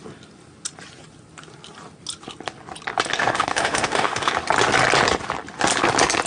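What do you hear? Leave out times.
Close crinkling and rustling of things handled in a plastic cosmetic pouch.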